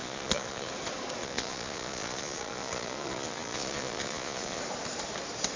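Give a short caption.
Steady hubbub of a sports hall full of people drilling kickboxing combinations: a wash of voices and movement, with a handful of sharp smacks of gloves hitting pads scattered through it.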